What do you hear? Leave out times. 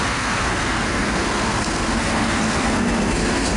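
A tram rolling along street track amid road traffic: a steady rush of wheel and road noise that begins abruptly.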